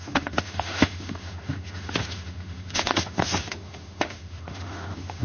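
A paper envelope being opened and a greeting card slid out by cotton-gloved hands: irregular rustles and crinkles of paper, loudest a little past the middle, over a steady low hum.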